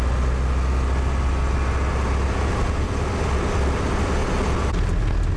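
A vintage car's engine and its tyres on a rough road, heard from inside the cabin while driving: a loud, steady low rumble.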